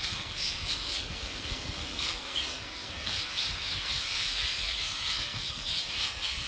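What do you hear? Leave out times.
A large flock of rose-ringed parakeets screeching, many shrill calls overlapping into a continuous din.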